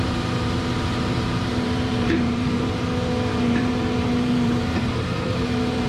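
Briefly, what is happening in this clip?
Volvo 235EL excavator's diesel engine running steadily under working load as the boom and levelling beam are worked, a constant machine hum with steady tones.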